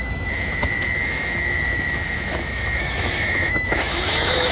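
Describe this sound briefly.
Traxxas TRX-4M micro crawler's small electric motor and gears whining steadily as it crawls slowly over rocks, with a few sharp knocks from the tires and chassis hitting stone.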